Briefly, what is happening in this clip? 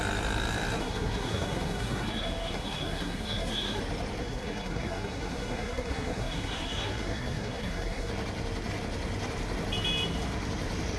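Belt-driven single-piston air compressor with a 0.5 hp Crompton single-phase electric motor running steadily: a loud, even mechanical drone with a steady hum under it.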